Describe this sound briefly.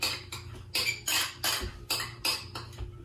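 A kitchen utensil scraping and tapping pumpkin purée out of a small cup into a food processor bowl.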